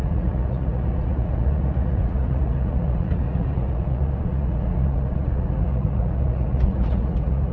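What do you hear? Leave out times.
Volvo FH truck's six-cylinder diesel engine running steadily.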